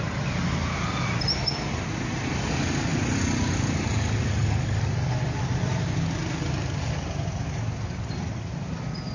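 Steady street traffic noise: a continuous low engine rumble from motor vehicles, growing a little louder near the end as a vehicle comes close.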